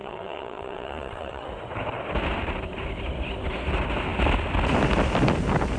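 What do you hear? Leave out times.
A 4x4 driving on soft beach sand, its engine droning steadily in the cabin.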